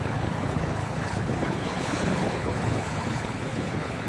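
Motorcycle engine running steadily while the bike is being ridden, with road traffic noise around it.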